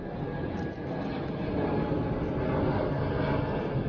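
A distant engine rumble, steady and without clear pitch, swelling slightly about a second in, with a few faint clicks.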